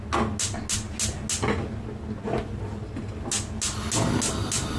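Gas hob's spark igniter clicking in two runs of quick ticks, about three a second, with a pause of nearly two seconds between them, as the burner is being lit.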